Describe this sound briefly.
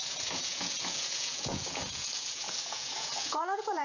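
Boiled potatoes with coriander and red chilli sizzling in a little oil in a non-stick frying pan, stirred and scraped with a wooden spatula in short strokes.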